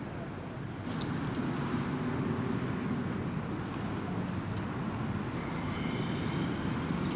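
Steady low rumble of a motor vehicle moving across the ground, with a few faint, sharp distant cracks, about one every couple of seconds.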